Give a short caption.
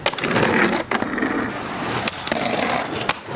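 Skateboard on concrete.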